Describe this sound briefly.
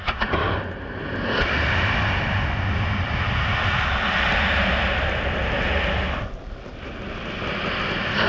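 Churning surf heard through a submerged action camera tumbling in the waves: a loud, muffled rushing of water that surges and dips.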